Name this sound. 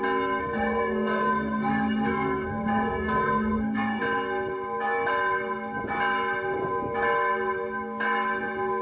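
church bell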